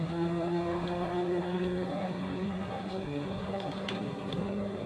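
Steady engine hum, its pitch slowly rising, with a few sharp clicks about four seconds in.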